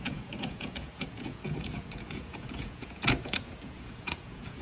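An 8 mm ratcheting socket driver clicking in quick, irregular runs as it tightens the screw of a stainless steel worm-gear hose clamp around PVC pipe and rebar, with a louder knock about three seconds in.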